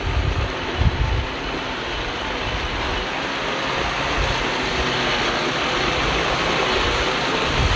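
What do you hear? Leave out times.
Komatsu D51PX crawler bulldozer's diesel engine running steadily under load, a dense rumbling noise with a few heavy low thuds.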